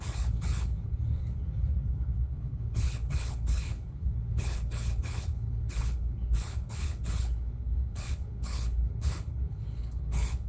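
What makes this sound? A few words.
spray paint can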